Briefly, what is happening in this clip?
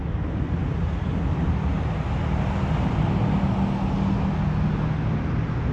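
Jet airliner's engines passing overhead.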